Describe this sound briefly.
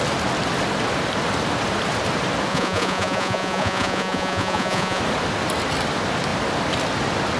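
River current running over a shallow cobble riffle, a steady even rush of water, with a few faint ticks over it.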